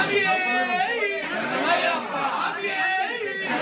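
Several people's voices at once, overlapping and loud, from a group gathered at the pooja.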